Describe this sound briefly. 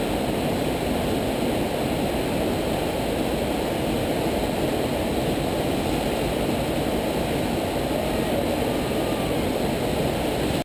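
Steady, loud rushing of the FlowBoarder's pumped sheet of water pouring up the ride surface.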